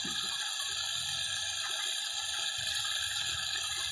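Water jetting steadily out of a pipe onto the grass, a continuous hiss with faint spattering underneath.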